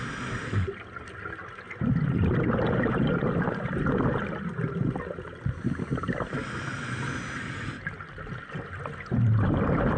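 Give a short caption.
Scuba diver breathing through a regulator underwater: a hiss through the demand valve on each inhale.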